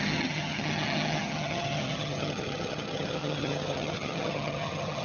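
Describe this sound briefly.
Sonalika tractor's diesel engine running under load as it pulls through deep paddy mud.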